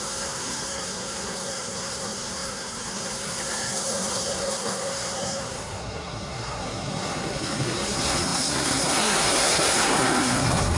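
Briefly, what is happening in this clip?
The twin Pratt & Whitney F119 turbofans of an F-22 Raptor whining and hissing steadily at low power.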